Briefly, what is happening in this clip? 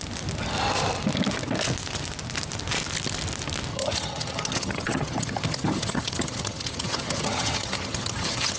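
Open wood fire of dry sticks crackling and popping in quick, irregular snaps, with snails on bamboo skewers roasting in the flames.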